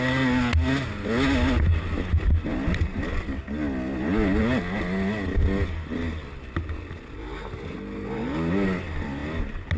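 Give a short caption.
Enduro dirt bike engine heard close from the rider's helmet, revving up and down over and over while riding a rough rocky trail. Sharp knocks from the bike hitting rocks come several times.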